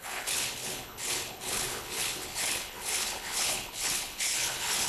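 Rhythmic rubbing or scraping strokes, about two a second, slightly uneven.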